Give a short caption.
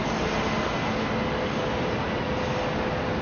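Steady city street noise: road traffic passing a construction site, over a constant low machine hum.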